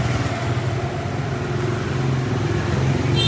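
Zenoah GE2KC backpack brush cutter's small two-stroke engine idling steadily.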